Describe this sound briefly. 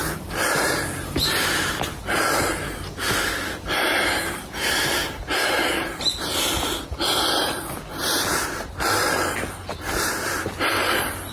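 A person breathing hard close to the microphone while walking uphill.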